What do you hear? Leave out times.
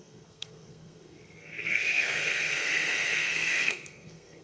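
A puff on a vape: air drawn through a Haku atomizer as its 0.6 nichrome coil fires.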